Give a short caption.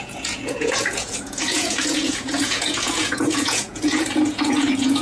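Water poured from a plastic mug into a plastic bottle, splashing as it fills.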